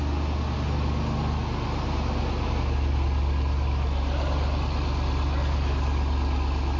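Ram TRX pickup's supercharged 6.2-litre Hemi V8 idling after a remote start, a steady, deep exhaust rumble.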